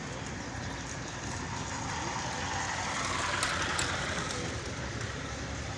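A small motorcycle riding past on a cobblestone street, its engine and tyre noise building to a peak about three and a half seconds in, then fading.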